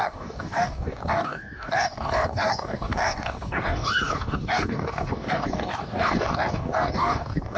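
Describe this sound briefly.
Several husky sled dogs on a chain line yelping, barking and howling at once, many overlapping high calls that rise and fall with no break, while one dog is being put into its harness.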